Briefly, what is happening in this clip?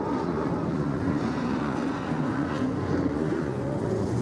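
A pack of Brisca F1 stock cars racing, their V8 engines revving up and down, many engine notes overlapping as the cars lap and pass.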